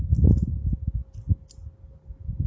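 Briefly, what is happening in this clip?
Duct tape being pulled off the roll in a series of short rasping rips.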